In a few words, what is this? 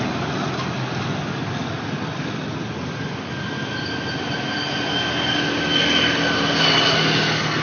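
road traffic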